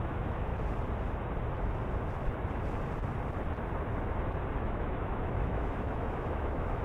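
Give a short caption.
Steady rushing noise of wind and sea with a deep rumble underneath, growing gradually louder.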